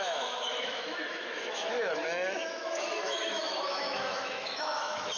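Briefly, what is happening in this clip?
Basketball being dribbled and bounced on a gym floor during live play, with sneakers squeaking and players calling out, all echoing in a large hall.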